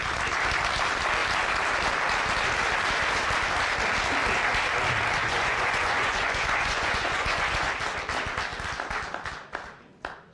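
Audience applauding: a long round of clapping from many people that starts at once, holds steady, and tapers off near the end.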